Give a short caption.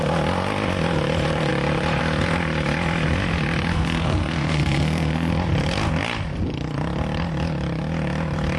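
Dirt bike engine pulling hard up a steep, rocky hill climb, a steady high-revving note that slowly fades as the bike climbs away.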